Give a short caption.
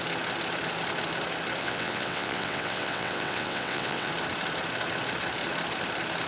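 Cummins ISX15 inline-six diesel engine idling steadily, heard close up at the open engine bay.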